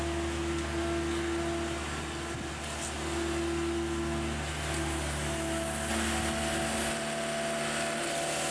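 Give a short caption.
John Deere skid steer's diesel engine running and working as the loader climbs a steel ramp with a bucket of cob corn, its engine note shifting a couple of times.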